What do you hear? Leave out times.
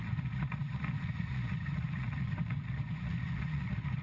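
Driving wheels and coupling rods of the steam locomotive ČSD 475.179 running at about 100 km/h, heard from right beside the wheels as a steady, dense rumble with no let-up.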